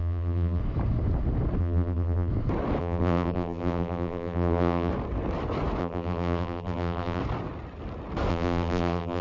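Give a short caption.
Heavy wind buffeting on the microphone while riding a bicycle downhill.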